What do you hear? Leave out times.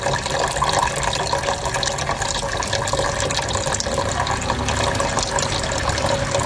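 Small tabletop waterfall fountain running steadily, thin streams of water trickling from pot to pot and splashing into the shallow basin below.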